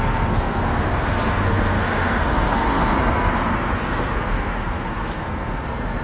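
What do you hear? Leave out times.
Road traffic: cars passing one after another on a suburban road, their tyre and engine noise swelling and fading in turn.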